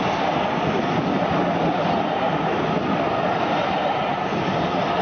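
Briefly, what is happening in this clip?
A steam train approaching and running past.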